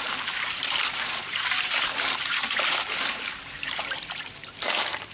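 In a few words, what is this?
water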